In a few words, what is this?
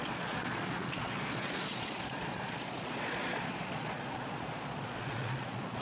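insect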